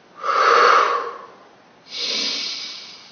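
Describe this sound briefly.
A woman's slow, deep breaths, in and out.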